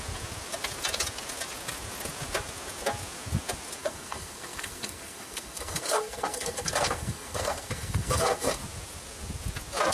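Scattered clinks, knocks and scrapes of a rusty steel steam-cleaner drum being shifted and turned by hand on a steel platform. The knocks bunch together about halfway through and again near the end.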